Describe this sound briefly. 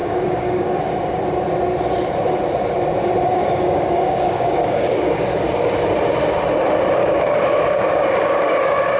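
Alstom Metropolis C830C metro train running, heard from inside the carriage: a steady mix of motor whine tones over wheel-and-track noise.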